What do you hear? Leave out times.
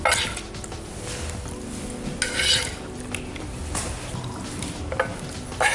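Kitchen utensil clinking and scraping against a cutting board and a bowl as cubes of set jelly are moved into the bowl.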